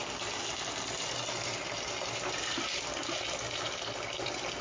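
Hot water poured in a steady stream from a stainless-steel kettle into a pressure-cooker pot of soaked chickpeas, splashing onto the chickpeas as the pot fills.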